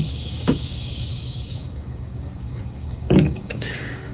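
Steady low outdoor background with a few brief soft knocks as fossilized clam specimens are handled on a plastic table; the loudest knock comes about three seconds in.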